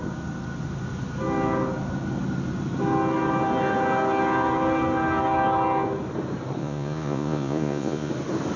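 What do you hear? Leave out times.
Diesel freight locomotive's air horn sounding a chord for a grade crossing.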